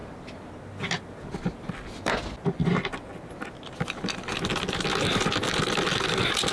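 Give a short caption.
Small screws being driven by hand with a screwdriver into a brass latch on a plywood lid: a few separate knocks.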